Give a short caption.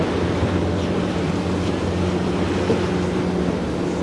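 Boat engine running steadily at trolling speed: a constant low drone, with wind and water noise over it.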